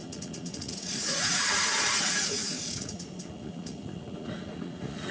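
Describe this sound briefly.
Fishing reel's loosened drag ratcheting fast as a fish pulls line off it: a bite on the set line.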